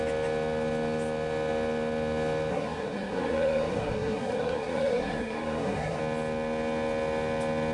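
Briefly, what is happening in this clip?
IAE V2500 turbofan engines of an Airbus A320 running steadily during the climb, heard from inside the cabin as a loud drone of several steady tones.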